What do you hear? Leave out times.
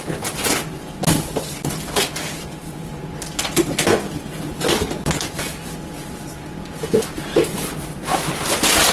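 A cardboard shipping box being cut open and unpacked.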